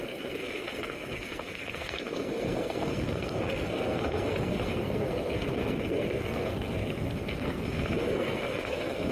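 Mountain bike rolling over a gravel dirt road: a steady crackling rush of tyre noise on loose stones, with a few sharp clicks from the bike.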